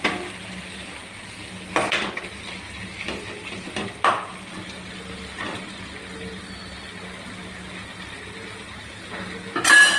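A steel spoon stirring and scraping a thick mushroom pepper fry in a nonstick pan while the masala sizzles softly underneath, with a few short scrapes and one loud metallic clank near the end.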